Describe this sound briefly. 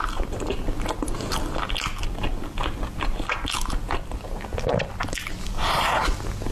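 Close-miked eating of a filled baked bun: biting and chewing with many sharp, wet mouth clicks and smacks.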